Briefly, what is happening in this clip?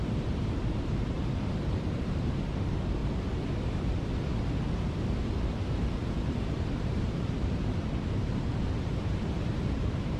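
Waterfall.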